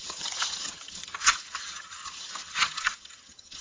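Dry bamboo leaf litter and twigs crackling and rustling as someone moves through a bamboo clump. There are three sharp snaps: one about one and a half seconds in, and two close together near three seconds.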